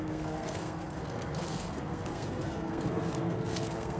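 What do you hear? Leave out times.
Fresh leafy branches rustling and crackling as they are handled and wrapped tight with yarn, over a steady low rumble with a faint hum.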